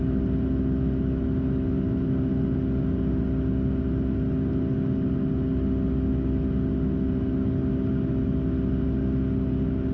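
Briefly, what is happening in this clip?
Boeing 757-200 jet engines heard from inside the passenger cabin: a steady, loud drone with a low rumble and a few constant hum tones, unchanging throughout.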